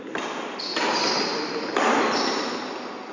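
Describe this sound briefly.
Badminton rally: shuttlecock struck by rackets several times, with sneakers squeaking on the wooden court floor.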